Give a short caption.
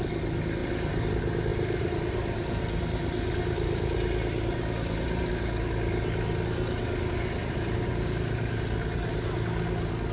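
An engine running steadily: an even, low hum over constant background noise.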